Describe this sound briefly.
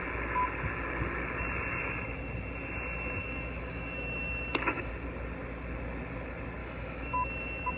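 Steady static hiss from an Icom IC-705 HF transceiver's speaker as it listens on an open band with noise reduction on, with several short single beeps from its touchscreen as function keys are tapped.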